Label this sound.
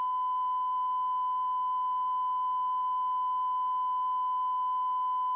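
test tone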